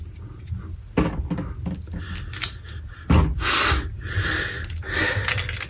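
Small plastic clicks and clatter of Beyblade Burst spinning-top parts being taken apart and fitted together by hand, with a louder plastic clack about three seconds in.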